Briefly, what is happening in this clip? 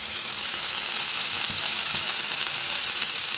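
An egg dosa frying on a hot pan: egg and batter sizzling steadily.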